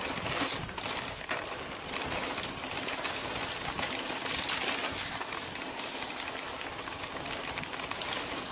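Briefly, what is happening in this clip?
Mountain bike riding down a dirt forest trail.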